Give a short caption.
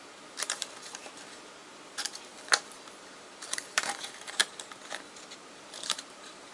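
Small scissors snipping cardstock: many short, quiet snips at irregular intervals as small corners are cut away.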